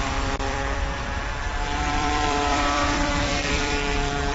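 Distant electric motor and propeller of a radio-controlled model paramotor, a steady hum whose pitch wavers slightly.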